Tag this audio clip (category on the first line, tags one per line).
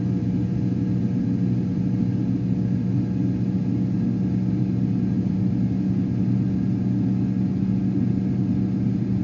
Sound effects > Objects / House appliances
air-fryer
beep
Phone-recording
press
run
start
stop